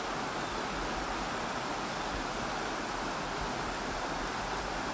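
Steady rushing of a rocky mountain stream running over a riffle and small cascade.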